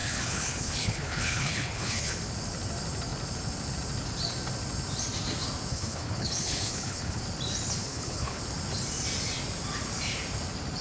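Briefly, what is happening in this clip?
Outdoor ambience: a steady high-pitched drone of insects.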